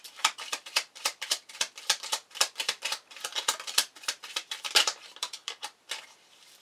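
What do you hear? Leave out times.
A deck of tarot cards shuffled by hand.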